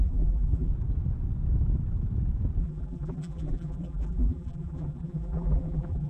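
Wind buffeting the microphone as a loud, steady low rumble, with a short run of faint high ticks about halfway through and rougher, sharper noises coming in near the end.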